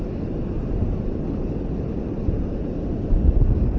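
Steady rushing of river water pouring over a low dam, with wind buffeting the microphone in low gusts from about three seconds in.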